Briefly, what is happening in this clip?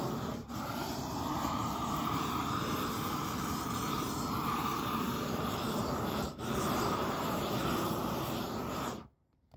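Propane roofing torch burning with a loud, steady rush as it heats the seam of a torch-on bitumen cap sheet.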